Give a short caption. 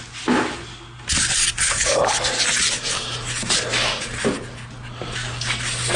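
Large cardboard treadmill shipping box being opened with a box cutter.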